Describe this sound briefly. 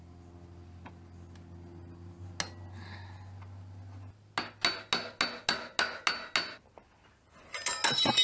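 Hammer tapping metal at a dirt bike's rear wheel and axle.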